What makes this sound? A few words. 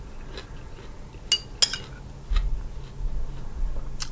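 chewing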